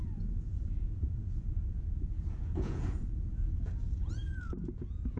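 Cat mewing: a short falling mew at the start and a higher, rising-then-falling mew about four seconds in, over a steady low rumble.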